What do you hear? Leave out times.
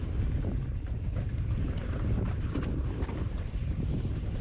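Wind buffeting the microphone while riding a mountain bike over rock, a steady loud rumble with rapid small clicks and rattles from the tyres and bike on the stone.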